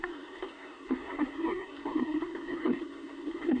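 A microphone being handled and adjusted: a handful of irregular bumps and clicks, the loudest just before the end, over the steady hiss and hum of a 1948 wire recording with a dull, cut-off top.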